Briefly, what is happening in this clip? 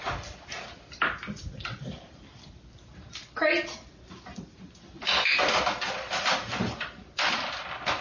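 Wire dog crate rattling and clinking as its metal door is swung and handled, with a large dog shifting about inside the crate.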